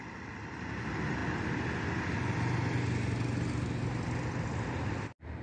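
Road vehicle engine running with road noise, growing louder about half a second in and holding steady with a low engine hum, then cut off abruptly near the end.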